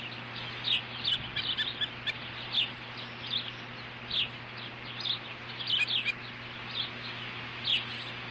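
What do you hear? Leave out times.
Ospreys on the nest calling.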